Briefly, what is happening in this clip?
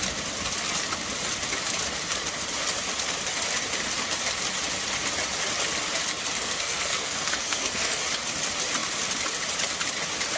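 Heavy downpour of rain and hail pelting down, a steady dense hiss of countless impacts.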